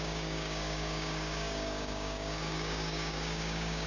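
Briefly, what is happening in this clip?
Bench grinder running with a wire wheel scratching the chrome off a steel motorcycle handlebar: a steady motor hum under a scratchy hiss, roughening the chrome so paint will stick.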